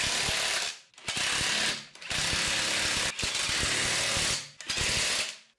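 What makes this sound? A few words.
ratchet wrench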